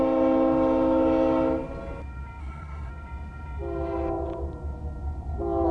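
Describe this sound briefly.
Diesel locomotive air horns sounding several blasts, each a steady multi-note chord.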